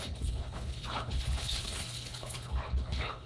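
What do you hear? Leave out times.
Siberian husky barking and yipping in play: short, sharp barks.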